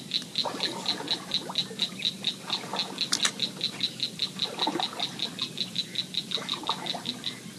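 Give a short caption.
A small animal calling.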